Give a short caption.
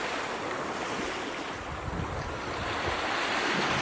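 Ocean surf: waves washing in and drawing back.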